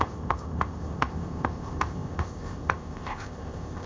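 Writing on a lecture board by hand: a run of short, sharp taps and strokes, about two to three a second, stopping shortly before the end.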